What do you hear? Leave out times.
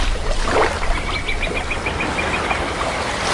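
Rushing, splashing water that swells and falls several times, like waves washing, over a steady low hum.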